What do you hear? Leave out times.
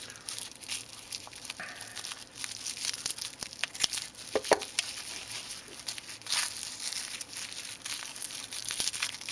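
A small clear plastic parts bag crinkling and rustling in the hands as it is worked open, with scattered light crackles and ticks.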